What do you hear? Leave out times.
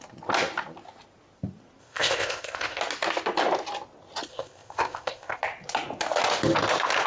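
Handling noise as a battery cell pack and its plastic case are moved on a wooden table.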